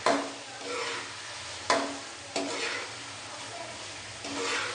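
A metal spatula stirs and scrapes chicken pieces in tomato masala around a metal karahi over a steady sizzle of frying. It knocks sharply against the pan three times and makes a few longer ringing scrapes: the chicken being bhuna (stir-fried) in the masala.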